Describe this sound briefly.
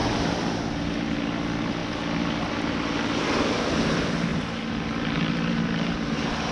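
Surf washing onto the beach in repeated swells.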